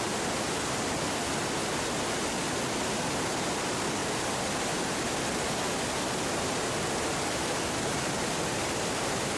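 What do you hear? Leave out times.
Barton Creek in flood: floodwater rushing steadily through rapids and over the dam, a constant wash of whitewater noise.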